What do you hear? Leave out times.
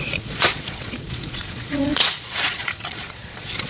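Footsteps and movement through dry dead leaves and twigs: scattered crackling and rustling.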